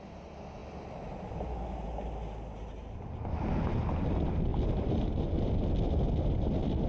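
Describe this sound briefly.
1956 Chrysler Imperial's 354 cubic inch Hemi V8 driving on the road: heavy engine and road noise with wind buffeting the microphone.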